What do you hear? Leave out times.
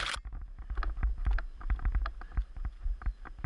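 Mountain bike rattling over a rocky, rooty forest trail, heard through a handlebar-mounted GoPro Hero 3: a dense run of knocks and clatters over a low rumble.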